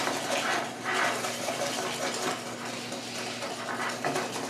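Wire whisk beating wet banana bread batter by hand in a mixing bowl: a quick, continuous run of light clicks and scraping against the bowl.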